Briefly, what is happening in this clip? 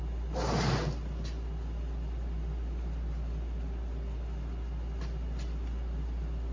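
Steady low background hum.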